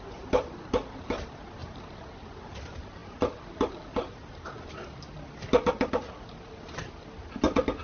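A man whimpering and sobbing without words: short pitched sobs in little groups of three or four, repeated several times.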